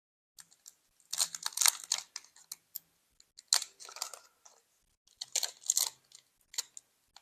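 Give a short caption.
Foil wrapper of a Pokémon card booster pack crinkling in about six short bursts, with pauses between, as fingers work at tearing open a stubborn pack.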